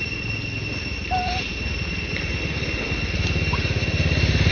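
Motorcycle engine running nearby, getting steadily louder toward the end as it approaches.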